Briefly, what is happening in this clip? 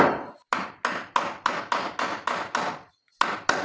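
Small hammer striking a steel door hinge and the wooden door and frame, driving the hinge home while a solid wooden door is hung.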